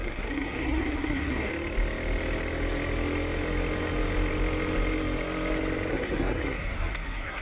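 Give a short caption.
Hire go-kart engine heard from on board, its revs rising and falling through the corners and dropping off briefly several times as the driver lifts, with a steady high whine over it.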